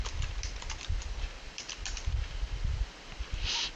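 Keys tapped on a laptop keyboard: scattered light clicks as a command is typed and Enter is pressed at the prompt, with a brief louder hiss about three and a half seconds in.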